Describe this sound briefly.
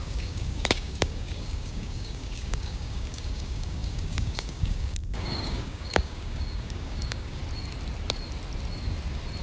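Steady rain with scattered sharp drip and patter clicks.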